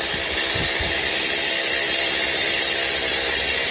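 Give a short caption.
Chainsaw engine running steadily at an even speed, without revving.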